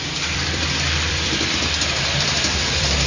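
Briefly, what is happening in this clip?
N-gauge model train running on the layout track, a low motor hum under a steady hiss of wheels on the rails.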